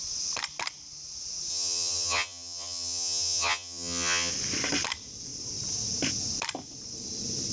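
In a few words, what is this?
airsoft pistol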